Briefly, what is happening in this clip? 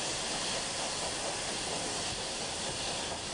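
Steam-hauled train on the move, double-headed by Bulleid West Country Pacific 34092 "Wells" and a USA S160 2-8-0: a steady, loud running noise of the train throughout.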